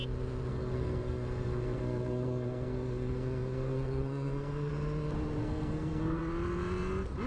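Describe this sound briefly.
Honda Hornet motorcycle engine running under way with wind rush on the helmet microphone.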